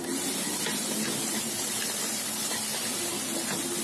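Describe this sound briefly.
Diced bell peppers, spring onion and scrambled egg sizzling in a hot non-stick wok as they are stir-fried with wooden chopsticks, with occasional sharp taps of the chopsticks against the pan.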